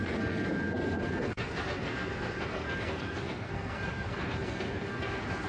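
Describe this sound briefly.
Diesel-hauled freight trains rolling past, the freight cars clattering over the rail joints.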